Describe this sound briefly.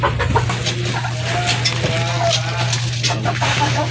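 Chickens clucking.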